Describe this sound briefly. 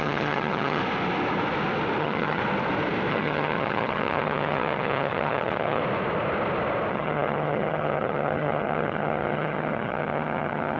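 Jet engines of a Delta Boeing 777-200 rolling along the runway after landing.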